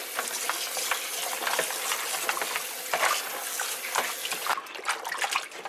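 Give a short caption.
Water running from a kitchen tap into a stainless steel sink while raw goat meat is washed by hand.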